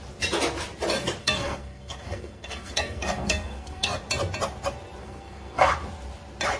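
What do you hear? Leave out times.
A metal spoon scraping and clinking against a frying pan as chopped fish and vegetables are stirred, over a low sizzle of frying.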